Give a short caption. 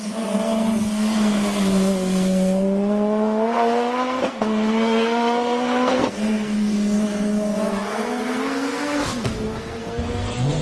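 Supercharged Honda K24 four-cylinder in a Lotus Exige S2 race car at full effort, its revs rising and falling with short breaks at the gear changes.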